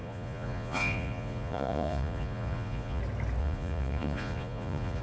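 Thick tomato curry with peas and paneer bubbling in an open frying pan, a steady soft boiling noise. About half a second in, a sharp ringing clink as the glass pan lid is set down on the stove, and a duller knock just after.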